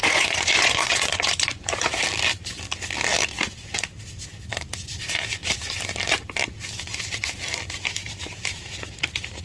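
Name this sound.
paper bag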